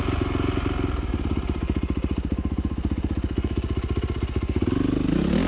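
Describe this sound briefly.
Honda CRF450R's single-cylinder four-stroke engine working hard up a rocky climb, its revs rising and falling again and again as the throttle is worked. The bike clatters over the rocks.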